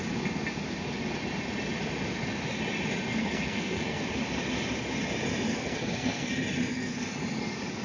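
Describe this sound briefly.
LHB passenger coaches of an Indian Railways express rolling past on the rails, a loud steady rumble and rattle of wheels on track.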